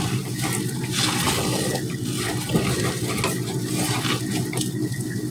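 Wooden spoon stirring thick, half-cooked corn dough in a metal saucepan, with soft scrapes and taps against the pan about once a second.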